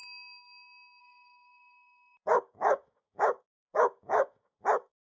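A bell chime struck twice, ringing out and fading over a couple of seconds, then a dog barks six times in quick succession.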